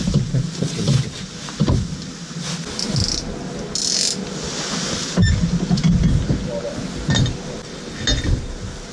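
Scattered knocks and clatter of fishing gear being handled on a boat's deck, with a short hiss about halfway through.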